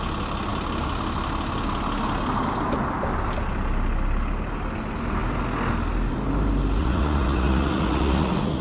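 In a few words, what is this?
traffic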